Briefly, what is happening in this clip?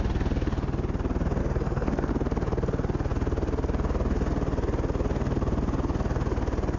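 Helicopter running close by with its main rotor turning: a loud, steady rush of turbine and rotor noise, with the rotor downwash buffeting the microphone.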